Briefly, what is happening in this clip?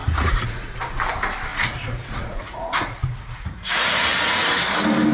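A few clunks from handling the plumbing.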